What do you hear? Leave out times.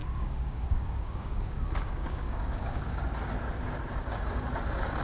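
Electric motor and propeller of a radio-controlled N250 model airplane flying a landing approach, with wind rumbling on the microphone.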